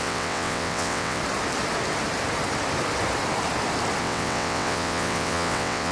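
Steady, even hiss of broad noise, like rain on a roof, with a few faint ticks.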